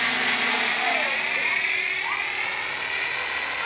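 Radio-controlled model helicopter flying. Its steady high whine rises and falls in pitch as it moves around.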